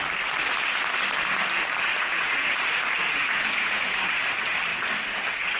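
A large group of people applauding, many hands clapping at once, the clapping slowly dying down toward the end.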